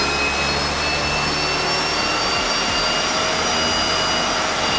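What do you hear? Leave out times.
2009 Subaru WRX's turbocharged flat-four making full-throttle pulls on a chassis dyno in fourth gear.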